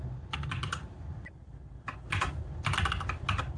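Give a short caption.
Typing on a computer keyboard: runs of quick keystroke clicks broken by brief pauses.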